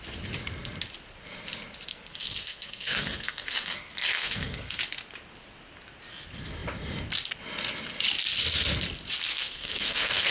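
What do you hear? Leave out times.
Trading-card pack wrappers being torn open and crinkled by hand: irregular bursts of crackling and rustling.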